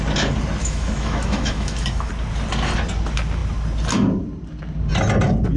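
Handling noise of a gloved hand on a flatbed trailer's metal side rail, with scattered small clicks and scuffs against a steady low rumble. A single sharp knock comes about four seconds in, and another short scuffle follows just after five seconds.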